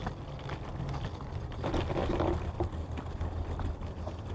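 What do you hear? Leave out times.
Mostly near silence, broken by faint scattered clicks and rattles from a baby stroller rolling over a brick-paved path.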